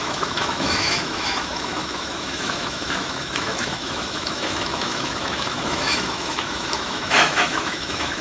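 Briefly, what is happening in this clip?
Stew bubbling in a large aluminium pot on a gas burner while a plastic spatula stirs through it.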